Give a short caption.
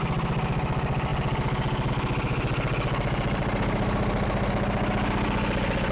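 The replacement MTD engine on a 36-inch Scag walk-behind mower, running steadily and loud enough to drown out speech.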